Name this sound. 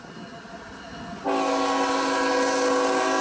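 train horn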